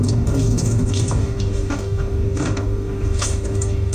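Wet, freshly washed rice tipped from a plastic colander into an electric rice cooker's aluminium inner pot and spread by hand: scattered soft wet ticks and drips.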